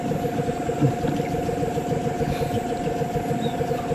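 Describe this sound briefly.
A motor running steadily at constant speed: a continuous hum over a rough low rumble.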